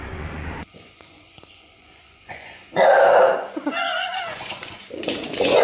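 A dog barking in two loud outbursts about two and a half seconds apart, with a short wavering growl between them, startled by a fake pug head. Before that, a steady car-interior hum cuts off about half a second in.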